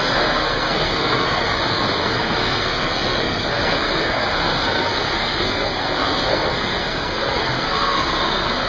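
Steady wash of splashing water from several swimmers doing lengths in an indoor pool, with no single stroke standing out.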